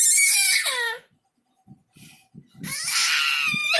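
Baby screaming in high-pitched shrieks: one long scream in the first second or so, a short pause, then another from near the three-second mark.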